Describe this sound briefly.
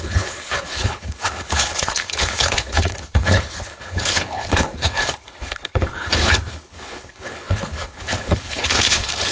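Newspaper wrapping crinkling and rustling as wrapped items are handled and pulled out of a box, with scattered knocks of objects being shifted.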